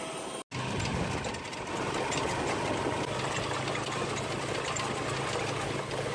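Small motorcycle-rickshaw engine running with a steady low hum while riding through street traffic. It breaks off suddenly twice, and near the end a quieter ride follows.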